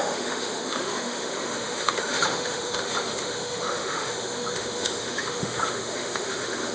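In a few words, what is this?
water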